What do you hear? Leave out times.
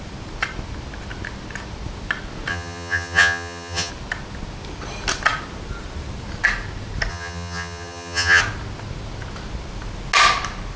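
Scattered plastic clicks and light knocks as the Microsoft Wireless Mobile Mouse 3500's plastic shell is pressed together and handled.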